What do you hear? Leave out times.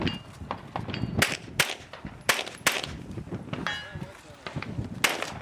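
Pistol fired in a rapid course of fire: about twenty sharp shots in quick pairs and short strings with brief pauses between them, as the shooter moves from one shooting position to the next.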